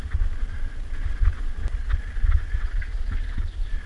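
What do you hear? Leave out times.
Mountain bike rolling fast down a dirt forest trail, with steady wind rumble on the microphone. The bike rattles and knocks over the bumpy ground.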